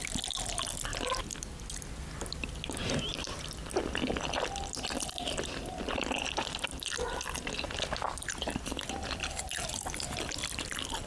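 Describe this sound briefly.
Close-miked eating sounds of jajangmyeon (black bean sauce noodles): irregular wet, sticky clicks and smacks of chewing, along with wooden fork and spoon working through the saucy noodles.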